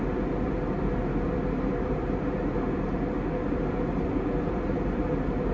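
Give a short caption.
Airbus A320 cabin noise in flight: the steady rush of airflow and engines heard from a window seat, with a constant low hum running through it.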